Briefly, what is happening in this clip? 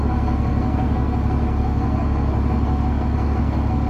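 Diesel bus engine, a Cummins ISC in a 2001 New Flyer D30LF, idling steadily, heard from inside the passenger cabin with a strong low hum.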